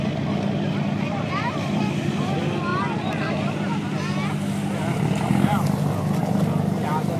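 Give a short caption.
A junk boat's engine running with a steady low drone, with the chatter of many voices over it.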